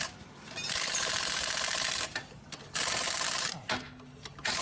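Pneumatic impact wrench hammering on car wheel lug nuts in four bursts of rapid rattling, the longest over a second, with short pauses between as it moves from nut to nut to break tightened nuts loose.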